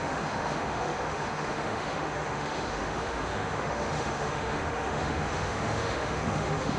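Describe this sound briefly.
Steady outdoor background noise: a low rumble under an even hiss.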